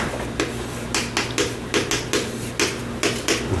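Chalk striking and tapping on a chalkboard as a diagram is drawn: about a dozen sharp, irregular clicks, coming thicker in the second half.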